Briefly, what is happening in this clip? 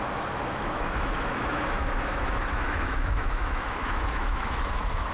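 Motor vehicle engine and traffic noise.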